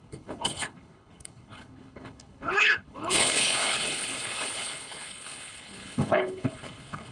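Boiled dal poured into hot tempering oil in an aluminium kadai, setting off a loud sudden sizzle that fades away over about three seconds.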